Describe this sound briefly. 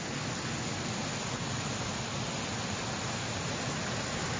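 Water pouring over a concrete dam spillway and weir, a steady loud rush of falling water.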